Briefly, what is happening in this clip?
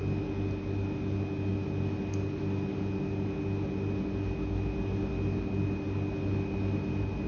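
Steady hum of a spinning ceiling fan.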